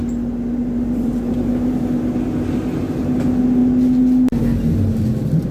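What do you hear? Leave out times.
Interior sound of a ZiU-682G trolleybus under way: the traction motor and drive whine at one steady pitch for most of the time.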